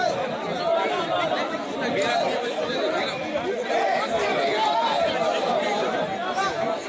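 Crowd of people talking at once: a steady din of overlapping voices.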